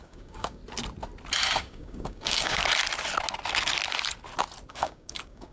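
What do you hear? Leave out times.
Crispy fried chicken being chewed and crunched close to a clip-on microphone, with a series of short crackles.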